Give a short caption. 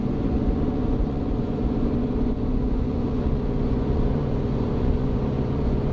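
Turbocharged LM7 5.3-litre V8 in a Chevrolet S-10 pickup, heard from inside the cab, accelerating hard.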